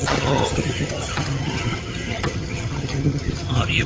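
A ball bounced three times on hard paving, three sharp smacks about a second apart, with people talking around it.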